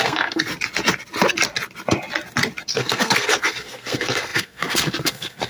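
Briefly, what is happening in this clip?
Cardboard product box being opened and its contents pulled out by hand: irregular rustling, scraping and light clicks of cardboard and packaging.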